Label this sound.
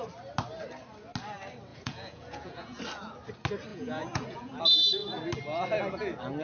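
volleyball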